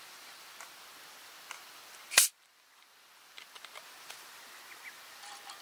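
Steady rush of a stream, broken about two seconds in by one short, very loud sharp crack. Small ticks and splashes follow near the end as liquid starts pouring into a metal camp mug.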